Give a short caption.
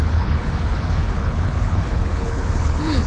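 Outdoor urban street ambience: a steady low rumble with faint distant sounds over it.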